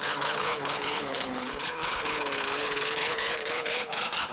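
Polaris snowmobile engine revving hard and held at high revs as the sled launches off across pavement, its pitch wavering.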